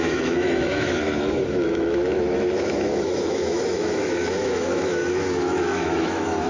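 Several 500 cc kart cross buggy engines racing on a dirt circuit, their pitch rising and falling as the drivers rev up and lift off, with more than one engine heard at once.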